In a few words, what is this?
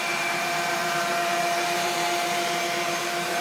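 power tool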